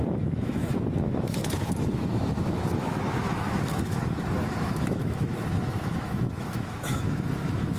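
Steady low rumble of an e-bike rolling along a concrete sidewalk, picked up through a shaking phone mount, with a few brief clicks.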